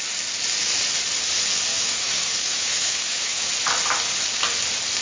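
Boiled sprouted mung beans sizzling in hot oil in a steel kadai: a steady frying hiss.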